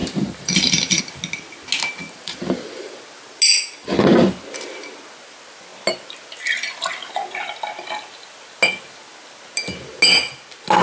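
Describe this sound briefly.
A handheld electric milk frother whisking milk in a glass mug.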